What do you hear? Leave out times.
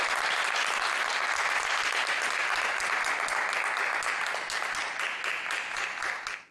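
Audience applauding a graduate.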